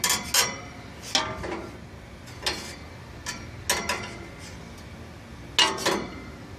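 A screwdriver clinking against the metal wire fan guard and fan blade of an air conditioner's outdoor condenser unit as the fan is spun by hand with it. About a dozen irregular, sharp metal clinks, some in quick pairs, each with a short ring.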